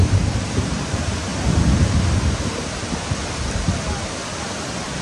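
River in flood, a fast muddy torrent rushing past: a loud, steady roar of water with a heavy low rumble that swells and eases.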